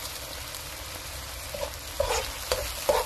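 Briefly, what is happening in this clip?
Wine-and-soy sauce sizzling and bubbling in a hot non-stick wok around pork, garlic and onion.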